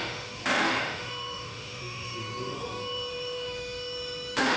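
Hammer blows on metal: a strike right at the start, another less than a second later and a third near the end, each ringing out briefly over a steady high hum.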